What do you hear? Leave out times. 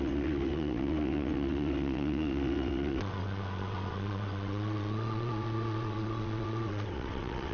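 Can-Am Maverick X3 side-by-side's turbocharged three-cylinder engine running while driving, holding a fairly steady note that jumps abruptly to a different pitch several times where shots are cut together.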